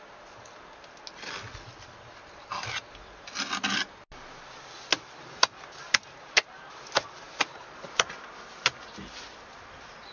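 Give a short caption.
Bricklaying with a trowel.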